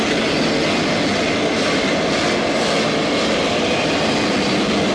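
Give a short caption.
Autorack freight cars of a CSX manifest train rolling past, a steady, loud rumble of steel wheels on the rails.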